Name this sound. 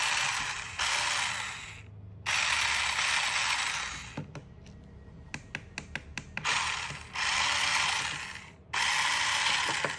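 RC car motor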